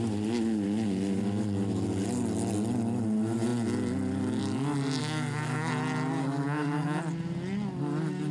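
Peugeot 106 racing hatchback's engine running at high revs on loose dirt, the pitch wavering up and down constantly as the revs change under throttle, with a second racing car's engine close by. The revs climb steadily around the middle and drop off sharply about seven seconds in.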